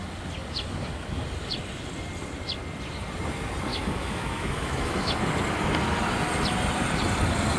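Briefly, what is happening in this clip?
Hiroshima Electric Railway 5100-series Green Mover Max low-floor tram passing, with a steady running rumble.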